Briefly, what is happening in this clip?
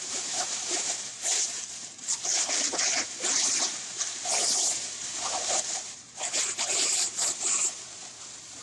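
Thin plastic bag crinkling and rustling in irregular bursts as hands rummage in it and crumple it.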